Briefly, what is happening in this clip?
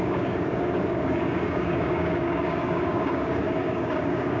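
Freight train hauled by an MLW MX627 diesel-electric locomotive, its ALCO 251 V12 engine running, rolling steadily across a steel trestle viaduct with the rumble of the wagons.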